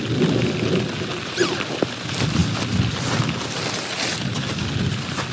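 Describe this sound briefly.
Heavy rain falling steadily.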